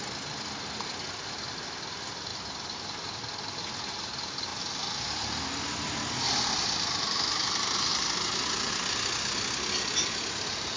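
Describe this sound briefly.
Two diesel buses pulling out one after the other and passing close by, engines running under load with the pitch rising and falling as they move off.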